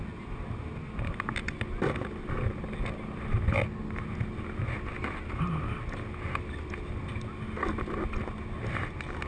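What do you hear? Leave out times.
Snowboard scraping and shuffling on packed snow.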